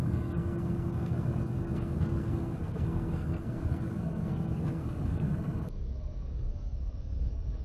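Steady engine and tyre drone inside a moving vehicle's cab, with a constant low hum. About six seconds in, the sound abruptly turns into a duller, muffled low rumble.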